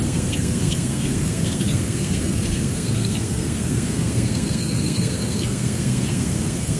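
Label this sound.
bald eagle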